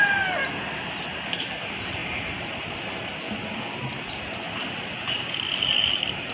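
A rooster crowing, its call ending in a long held note that falls away about half a second in. A bird repeats a short rising chirp about every second and a half.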